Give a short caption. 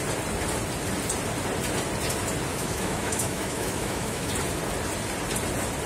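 Soft, steady rain falling on a tin roof: an even hiss with scattered drops ticking on the metal, a few of them louder than the rest.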